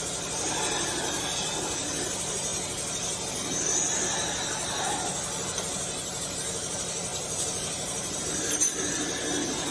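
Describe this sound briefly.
Steady machinery hum, with scattered clicks, knocks and rubbing as hose and cable connectors are pushed onto and fitted to the rear sockets of a plasma cutting power source.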